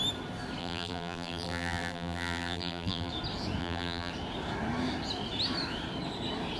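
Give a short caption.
Birds calling: many short, high chirps throughout.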